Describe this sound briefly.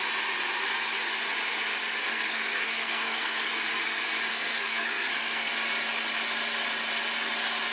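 Countertop jug blender running, churning a thick chickpea and avocado hummus mixture.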